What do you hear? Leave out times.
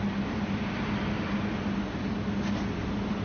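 Electric arc furnace running on UHP graphite electrodes: a loud, steady electrical hum of the arc with a rough crackle.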